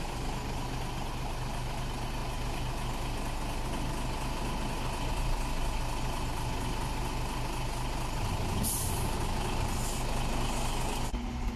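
Isuzu Giga dump truck's diesel engine idling steadily. Two short hisses of air from the air brake system come near the end.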